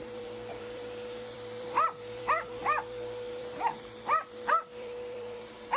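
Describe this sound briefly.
Small dog barking at a running upright vacuum cleaner: over twenty short, high yips in quick clusters of two or three, over the vacuum motor's steady hum.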